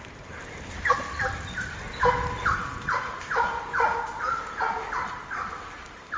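Russian hounds baying as they run a hare by scent: a string of short bays, each falling in pitch, about two to three a second, starting about half a second in.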